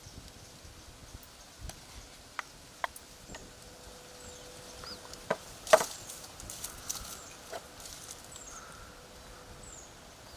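Scattered sharp knocks and clicks of wooden bowls and spoons being handled on a wooden table, the loudest about five and a half seconds in, over a quiet outdoor background.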